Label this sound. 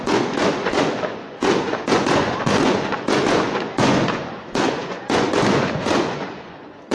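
fireworks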